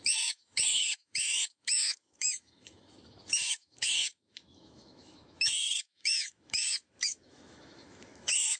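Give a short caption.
Rat distress call from a FoxPro vermin caller sound: runs of rapid, short, high-pitched squeaks and squeals, broken by brief pauses and some lower, noisier stretches.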